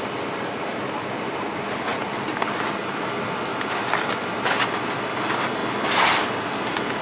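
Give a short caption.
A steady, high-pitched trill of crickets, with faint scattered rustles and scrapes of gloved hands digging through potting soil in a plastic container.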